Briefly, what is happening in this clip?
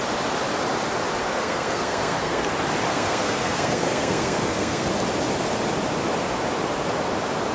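Ocean surf breaking on a beach.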